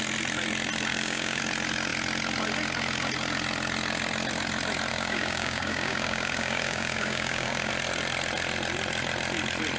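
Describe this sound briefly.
Supermarine Spitfire Mk XIV's Rolls-Royce Griffon V12 engine running steadily at low power as the fighter taxis past close by, loud and even, with no change in pitch.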